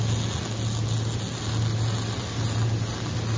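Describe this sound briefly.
Wire-feed (MIG) welding arc burning continuously on steel plate: a steady crackling hiss over a low hum, with no breaks.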